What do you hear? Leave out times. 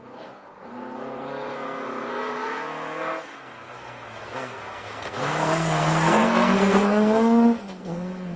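Volvo 240 rally cars driven hard past one at a time, engines revving high and falling away through gear changes.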